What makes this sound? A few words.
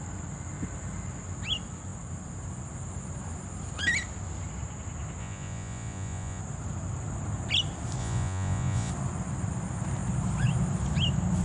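myna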